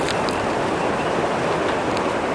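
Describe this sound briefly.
Steady rush of a river flowing over stones and gravel.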